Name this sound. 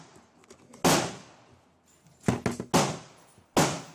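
gunshot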